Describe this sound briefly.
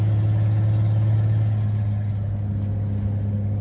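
1982 Ford F-150's inline-six engine pulling the truck, heard from inside the cab, loud through an exhaust that is partly broken off.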